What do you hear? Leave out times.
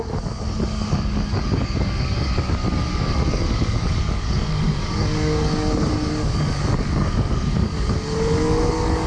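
MV Agusta F3 675's inline three-cylinder engine under way, its pitch climbing again and again as the rider accelerates, over steady wind and road rush on the microphone.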